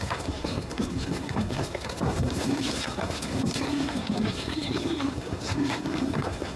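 Zwartbles lambs suckling milk bottles: faint rhythmic sucking, a short low tone recurring about once a second, with scattered light clicks.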